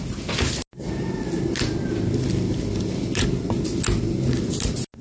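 Soft slime being pressed and kneaded by fingers in a plastic tub, giving scattered sharp little pops as air pockets burst under the fingers: the 'super good pops' of a soft slime.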